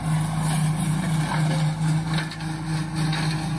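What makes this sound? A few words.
tractor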